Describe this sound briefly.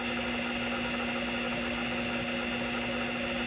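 Opened Seagate ST-212 MFM hard drive running a seek test: the spindle motor gives a steady high whine while the head actuator steps the arms back and forth continuously. The heads are bent clear of the damaged platter, so there is no scraping.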